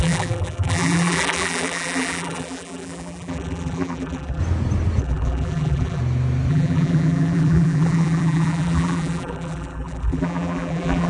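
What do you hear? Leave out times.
Modified Maruti Gypsy's 970cc four-cylinder engine revving through a large chrome aftermarket exhaust tip.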